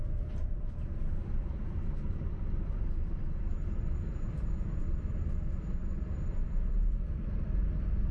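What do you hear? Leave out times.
Steady low rumble of a city bus running, heard from inside the cabin.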